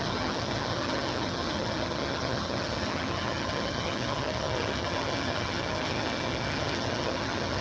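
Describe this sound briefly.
Bobcat T590 compact track loader's diesel engine running steadily with a constant low hum while it drives a hydraulic auger boring a post hole into the dirt.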